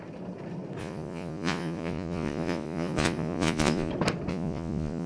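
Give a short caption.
7¼-inch gauge electric ride-on train running along its track.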